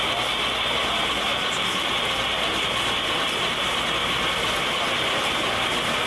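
Steady din of a busy exhibition hall with model trains running on a layout.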